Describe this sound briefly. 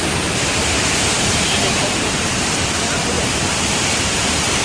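Steady rush of water pouring through a dam's gates below, with wind on the microphone.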